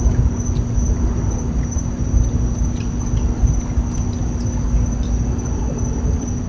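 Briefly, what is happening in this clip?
Crickets trilling steadily at a high pitch. Underneath is a steady low hum, with a few scattered faint clicks.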